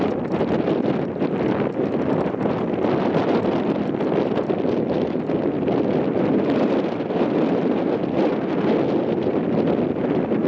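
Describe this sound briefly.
Steady wind buffeting the camera microphone, a continuous rushing noise without breaks.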